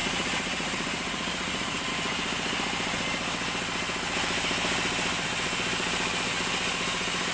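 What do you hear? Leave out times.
Sawmill vertical band saw running steadily, its blade ripping acacia planks that are fed through by hand.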